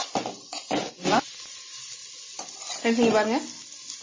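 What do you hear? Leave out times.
Prawns sizzling in their own released water in a metal kadai, with a metal spoon repeatedly scraping and knocking against the pan as they are stirred.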